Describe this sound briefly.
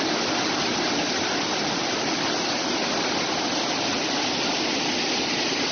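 Waterfall crashing into its plunge pool at close range: a steady, even rush of falling water.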